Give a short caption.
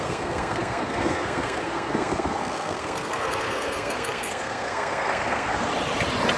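Steady rush of wind and tyre noise from riding a bicycle along a street while filming.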